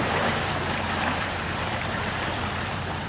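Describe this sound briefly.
Steady wash of wind and surf on a rocky shore, with a faint low hum underneath.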